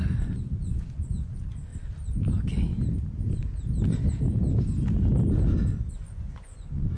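Wind buffeting an open camera microphone: a loud, uneven low rumble that swells and dips, easing off briefly near the end, with faint high chirps above it.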